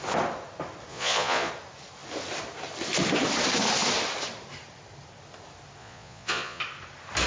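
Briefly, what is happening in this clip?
A large cardboard box knocked and scraped as it is pushed over a doorway and slid across a floor.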